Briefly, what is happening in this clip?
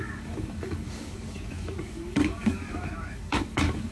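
Plastic swing lid of a small waste bin clacking as a kitten bats at it: about seven sharp knocks, several in quick pairs.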